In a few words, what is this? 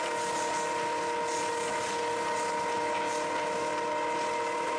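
train horn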